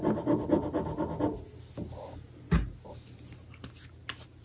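Rapid back-and-forth scratching and rubbing for about two seconds as a piece of jewelry is handled and tested, then a single thump and a few light clicks near the end.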